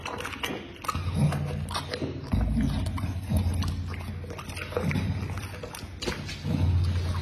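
Pit bull licking its lips and chops after eating: a quick run of wet smacking and slurping mouth sounds. A low hum comes and goes underneath.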